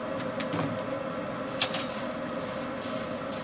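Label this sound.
forge fire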